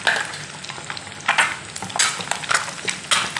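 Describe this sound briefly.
Peeled hard-boiled eggs shallow-frying in hot oil in a wok, crackling and popping steadily, with a metal slotted ladle moving among them as they are lifted out.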